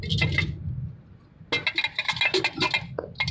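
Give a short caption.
Metal clinks and clicks from a steel bottle jack being handled and set in place under a tractor axle.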